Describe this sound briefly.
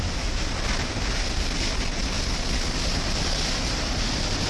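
Rough open sea rushing and breaking along a container ship's hull, with wind buffeting the microphone, over a steady low hum.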